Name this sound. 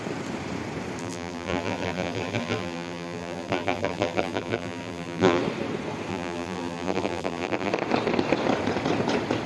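fireworks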